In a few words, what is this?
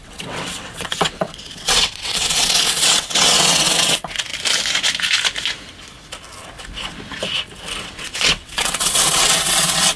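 tape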